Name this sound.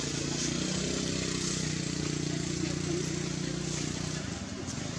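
vehicle engine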